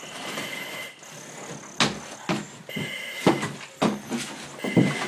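A firefighter breathing through an SCBA mask and regulator: a whistling hiss comes back every second or two. Sharp knocks and bumps of gear and the window frame come in between, the loudest several near the middle and end.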